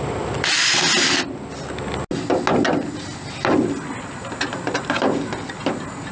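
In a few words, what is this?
power drill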